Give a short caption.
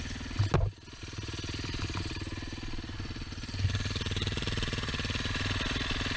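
Enduro dirt bike engines.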